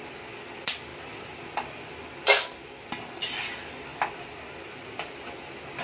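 Steel slotted spatula scraping and knocking against an iron kadhai while roasted almonds and pumpkin seeds are scooped out and tipped into a stainless steel bowl. About ten sharp, uneven clinks, a few of them ringing on briefly, over a faint steady hiss.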